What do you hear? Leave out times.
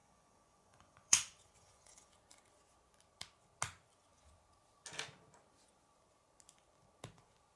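K'nex plastic rods snapping into a connector and pieces clicking as they are handled.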